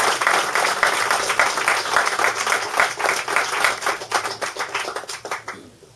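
Audience applauding with many irregular claps, thinning out and dying away about five and a half seconds in.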